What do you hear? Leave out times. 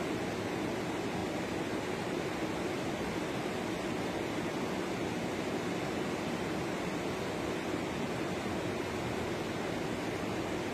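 Steady heavy rain: a continuous, even hiss that neither rises nor falls.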